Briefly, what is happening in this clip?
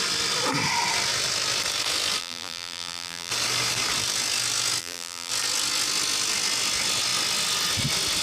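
Steady low hiss with a few handling knocks and clicks as the camera is moved around.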